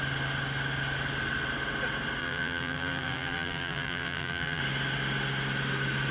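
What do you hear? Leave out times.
Robinson R44 helicopter heard from inside the cabin in flight: the steady drone of its piston engine and rotors, a constant low hum with a steady higher whine over it.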